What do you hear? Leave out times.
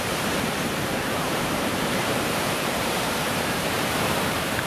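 Heavy ocean surf breaking over coastal rocks: a steady rush of crashing waves and churning white water.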